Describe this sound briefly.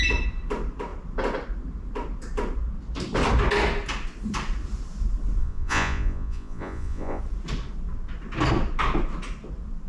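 Scattered knocks and clicks from handling at a built-in kitchen oven and counter.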